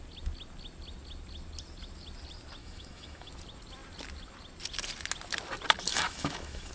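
An animal's rapid high chirping, short falling chirps about five a second, fading out a little past halfway. From about four and a half seconds in, bare feet squelch and rustle through wet mud and grass, the loudest sounds.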